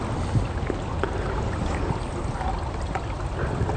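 Steady rush of flowing stream water, with a few faint clicks from a Stealth Cam trail camera's plastic case being handled.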